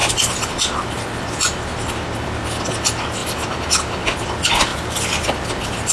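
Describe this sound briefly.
Close-up eating sounds of crispy battered fried chicken: the crust crackles as it is torn apart by hand, and it is chewed with scattered crunches and clicks. A steady low hum runs underneath.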